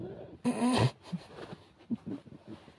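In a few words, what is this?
human voice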